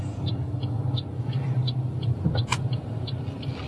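Car engine humming inside the cabin, with the turn-signal indicator ticking evenly, about three ticks a second. One sharper click about two-thirds of the way through.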